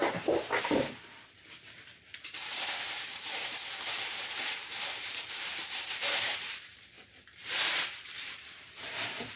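Thin plastic bag rustling and crinkling as it is torn open and pulled off a bundle of fabric. The rustling is steady for several seconds, then comes again briefly near the end.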